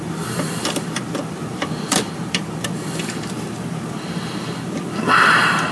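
Small screwdriver working at the tiny screws of a model turntable's wiper box: faint scattered ticks, one sharper click about two seconds in, and a short hiss near the end.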